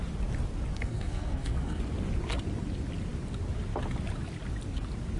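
Steady wind and sea noise rumbling on the microphone aboard a small outrigger boat, with a few sharp clicks of gear being handled.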